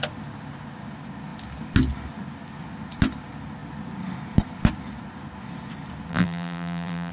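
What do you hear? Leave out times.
Small plastic building bricks clicking as they are handled and snapped together.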